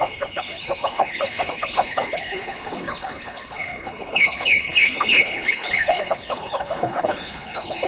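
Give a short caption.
Chickens clucking on and off, with short high chirping calls repeating over them.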